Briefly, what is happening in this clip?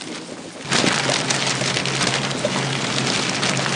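Television static.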